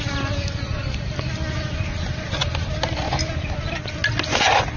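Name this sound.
fly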